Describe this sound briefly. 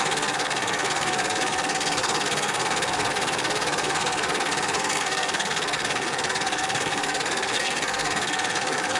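Film projector running, a steady mechanical whir with a constant tone and no change.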